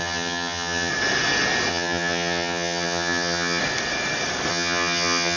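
Jet airliner's engines running as it passes, a steady rush of noise with a thin, high steady whine.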